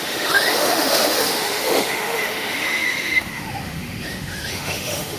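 Electric RC monster truck's motor and drivetrain whining as it drives across mud: a steady high whine that stops about three and a half seconds in, then short rising whines as the throttle is opened again.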